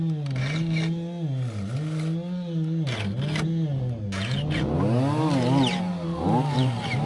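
Chainsaws at full throttle cutting firewood logs. The engine pitch dips and recovers again and again as the chain bites into the wood. From about four seconds in, a second saw at a different pitch runs alongside.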